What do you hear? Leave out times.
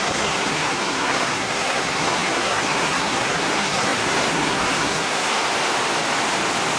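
Vernal Fall's water rushing, a steady dense hiss of falling water and spray.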